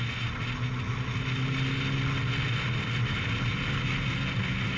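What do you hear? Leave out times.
Sport motorcycle engine heard from on board at speed, its pitch rising and falling with the throttle through a run of curves, over a steady hiss of wind and road noise.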